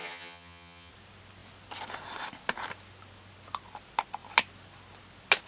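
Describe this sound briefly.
Crumpled brown kraft paper bag crinkling and rustling in irregular bursts with sharp crackles as it is handled, turned over and pressed flat by hand.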